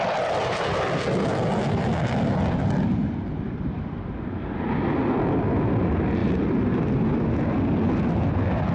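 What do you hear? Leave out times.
An F-16 fighter's single afterburning turbofan jet engine during a low display pass: a loud, continuous jet roar with a sweeping, phasing rush.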